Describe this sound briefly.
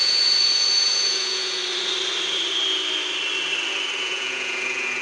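Electric concrete cutter (3200 W, 14-inch blade) switched on under no load.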